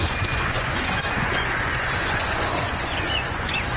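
Three Percheron draft horses coming to a halt after a "whoa": a few faint hoof steps and harness jingles early on, then quiet outdoor ambience. A few faint bird chirps come near the end.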